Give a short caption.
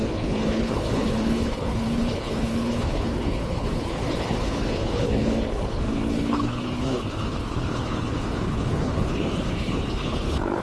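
Single-cylinder dirt bike engine running hard as it is ridden, revving up and down with the throttle.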